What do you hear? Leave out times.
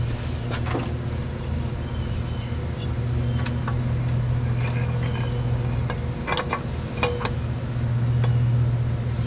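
A steady high insect buzz over a constant low hum, broken by a few light clicks and knocks as a metal intercooler and elbow are set and shifted on top of the engine.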